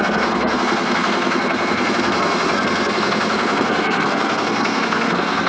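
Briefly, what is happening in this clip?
Concrete mixer machine with a hydraulic hopper, running steadily with its drum turning: a loud, even engine sound with a fast, regular pulse.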